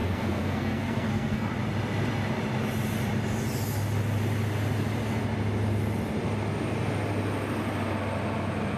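Diesel train engine running with a steady low drone, under continuous rail noise. There are two short bursts of high hiss about three seconds in.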